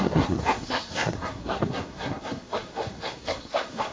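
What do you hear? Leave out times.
GWR 0-6-0 pannier tank locomotive working a train, heard from a carriage window: steam exhaust beats and hiss in a quick, even rhythm over the running of the train. It is louder.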